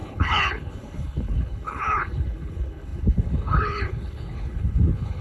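Stray cat meowing three times in short, husky, wavering calls while being stroked: attention-seeking, affectionate meows.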